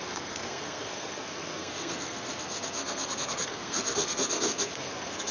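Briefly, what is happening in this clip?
Graphite pencil hatching on paper.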